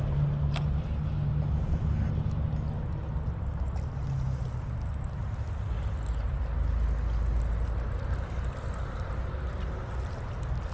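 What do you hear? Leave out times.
Small waves lapping and trickling on a rocky lakeshore, over a steady low rumble.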